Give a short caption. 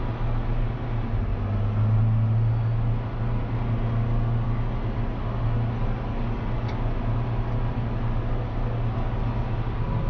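John Deere 6140M tractor's four-cylinder diesel running steadily at about 1750 rpm under load, pulling a field cultivator, heard from inside the cab as a steady low drone.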